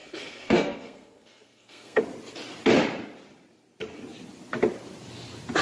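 A series of sharp wooden knocks and thumps as wooden wardrobe panels are set down and pressed into place, the loudest about half a second in and about two and a half seconds in.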